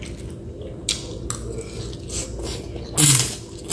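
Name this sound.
slurping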